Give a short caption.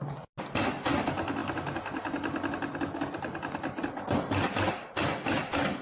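SM 18 manual typewriter being typed on at speed.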